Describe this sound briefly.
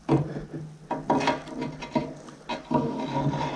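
Steel steering stem of a Yamaha RD50 being pushed up into the frame's head tube through the steering bearings.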